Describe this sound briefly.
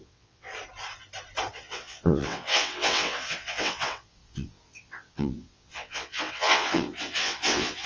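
Plaster mix being stirred and scraped in a bucket: irregular scraping strokes with two short pauses.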